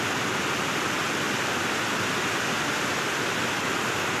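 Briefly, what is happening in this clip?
A rain-swollen river in flood rushing over rock ledges: a loud, steady rush of whitewater.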